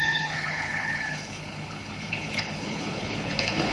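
A rooster crowing, its call tailing off about one and a half seconds in, followed by a few light metal clicks of engine parts being handled.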